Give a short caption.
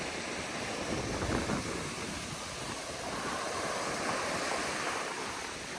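Small ocean waves breaking and washing up a sandy beach in a steady hiss of surf, with wind buffeting the microphone in gusts.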